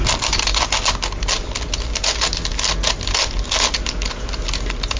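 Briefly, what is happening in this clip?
A V-Cube 7x7x7 puzzle cube being turned by hand: a dense, irregular run of plastic clicks and clacks as its layers are twisted one after another in quick succession.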